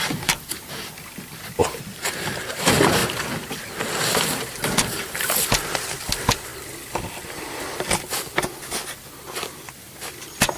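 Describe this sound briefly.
Wooden rowboat being rowed with a pair of oars, the blades swishing and splashing through the water. Scattered sharp knocks come irregularly throughout.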